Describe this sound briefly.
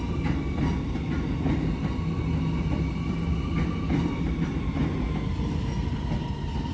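New York City Subway trains running on elevated steel track: a steady low rumble with wheel squeal wavering up and down in pitch.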